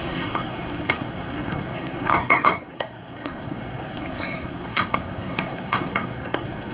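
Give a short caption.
Meat and onions sizzling in a clay tagine over the heat, a steady hiss broken by scattered sharp clicks of a spoon against the dish.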